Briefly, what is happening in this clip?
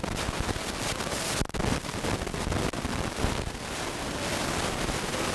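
Helicopter cabin noise in flight: a loud, steady rush of rotor, engine and wind noise, cutting out for an instant a few times.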